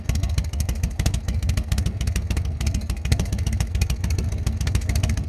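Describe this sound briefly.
2006 Big Dog Ridgeback chopper's carbureted 117 cubic inch S&S V-twin idling steadily through its Supertrapp exhaust.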